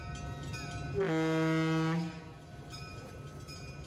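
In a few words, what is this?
train horn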